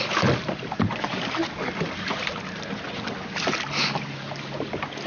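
Water splashing and sloshing, with several sharp knocks, as a hooked fish is fought at the side of the boat and brought to a landing net.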